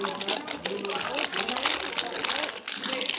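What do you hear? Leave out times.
Indistinct voices of people talking in the background, with clear plastic packaging crinkling as it is handled.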